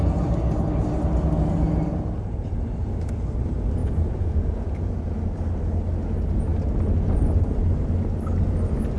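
Steady low rumble, with a few steady hum tones over it that stop about two seconds in.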